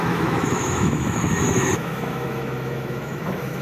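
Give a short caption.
Daewoo wheeled excavator's diesel engine running under load as the hydraulics swing and raise the bucket.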